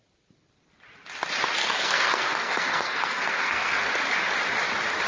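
An audience applauding: after about a second and a half of near silence following the final note, clapping starts, with a few separate sharp claps standing out at first, then settles into steady applause.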